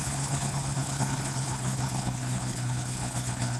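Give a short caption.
Airboat engine and propeller running steadily.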